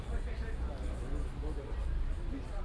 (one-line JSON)
{"title": "cologne, rudolfplatz, weihnachtsmarkt", "date": "2008-12-23 17:22:00", "description": "weihnachtsmarkt ambience am rudolfplatz mittags. hier: \"dreaming of a white christmas\" zwischen diversen fressständen und dem stadtverkehr\nsoundmap nrw - weihnachts special - der ganz normale wahnsinn\nsocial ambiences/ listen to the people - in & outdoor nearfield recordings", "latitude": "50.94", "longitude": "6.94", "altitude": "57", "timezone": "Europe/Berlin"}